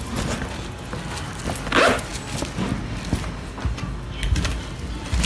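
Zipper on a Gucci GG Marmont velvet shoulder bag pulled in two short rasps, a sharp one about two seconds in and a longer one near the end, with light handling rustle of the bag between them.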